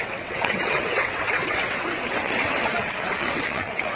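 Floodwater sloshing steadily as people wade through it knee deep.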